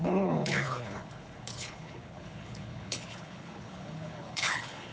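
A metal spoon scrapes and clinks against a wok a few times, stirring chunks of squash in coconut milk. A brief voice sounds near the start.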